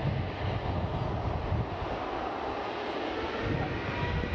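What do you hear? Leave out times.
Airbus A380's four jet engines running at low taxi power as the airliner rolls and turns on the runway: a steady loud rumble that swells and eases, with a faint high whine on top.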